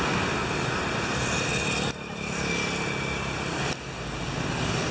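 Steady road traffic noise, a continuous wash of passing vehicles, with two abrupt drops in level about two and four seconds in where the recording jumps.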